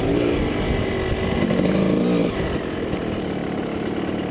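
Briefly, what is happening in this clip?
Motorcycle engines, among them a Suzuki JR50 minibike's small two-stroke, revving up and easing off again and again as they ride, the pitch rising and falling.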